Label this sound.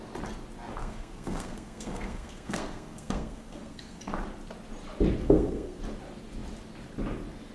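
knocks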